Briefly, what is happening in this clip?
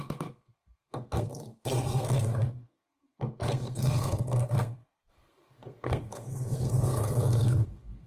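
Tiny magnetic balls clicking and rattling as a card is scraped across rows of them.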